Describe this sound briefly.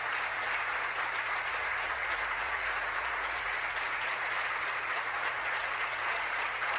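Sustained applause from a chamber full of legislators, many standing, clapping steadily to welcome a newly seated member.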